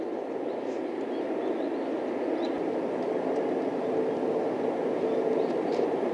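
Steady outdoor background rumble, slowly growing a little louder, with a brief sharp sound and a short tone near the end.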